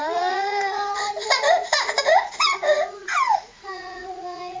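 Young child singing a wordless tune in long, wavering held notes, broken in the middle by a couple of seconds of high squeals and babbling.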